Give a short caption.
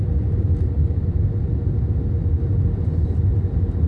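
Airbus A321-131 airliner with IAE V2500 engines: a steady, loud low rumble of engines and airflow with a constant mid-pitched hum, unchanging throughout.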